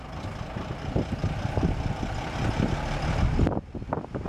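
Diesel engine of a heavy Isuzu cargo truck running as it drives slowly past, growing louder as it comes closer, then dropping off sharply near the end.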